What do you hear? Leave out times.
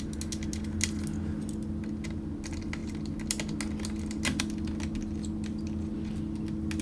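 Small screwdriver driving screws back into a Samsung Series 3 laptop's plastic bottom case: scattered faint clicks and ticks of the bit and screws against the plastic, over a steady low hum.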